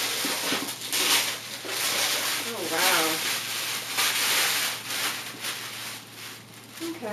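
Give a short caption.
Paper and cardboard packaging rustling and crinkling in irregular spurts as a shipping box is unwrapped by hand, with a couple of short wordless vocal sounds in between.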